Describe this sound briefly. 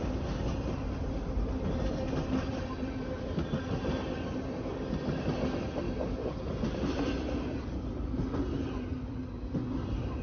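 Freight train cars rolling past close by: steel wheels clicking over the rail joints over a continuous rumble and drone, with faint high-pitched wheel squeal coming and going.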